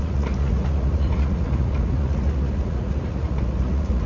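Airliner cabin noise as the jet rolls along the runway after landing: a steady low rumble of engines and wheels, with a few faint ticks and rattles.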